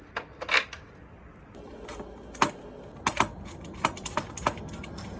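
Irregular sharp clicks and light metallic knocks, about a dozen, from fitting a Myers hub and metal electrical conduit by hand, with a low steady rumble underneath.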